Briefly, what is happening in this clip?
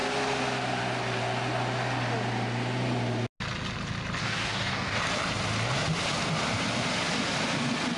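Off-road 4x4 engines working hard through deep mud, with mud and water splashing. One engine is held at high revs, its pitch sagging slowly under the load.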